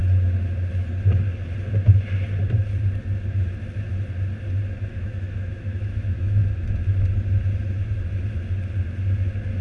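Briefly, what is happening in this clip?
Car driving slowly through snow, heard from inside the cabin: a steady low engine and road rumble, with a few light knocks.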